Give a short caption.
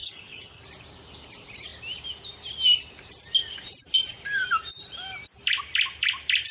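Small birds chirping, with short calls and rapid repeated trills.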